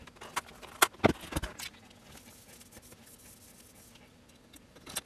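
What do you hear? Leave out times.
Screwdriver and small metal parts clicking and clinking against the steel chassis of an AKAI GXC-709D cassette deck during reassembly. The sharp clicks and knocks are scattered irregularly.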